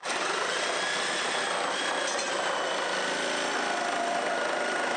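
Industrial corded Black & Decker reciprocating saw cutting through a pressure-treated 2x4 with a Diablo demolition blade. It starts abruptly just after the start and then runs steadily at full speed through the cut.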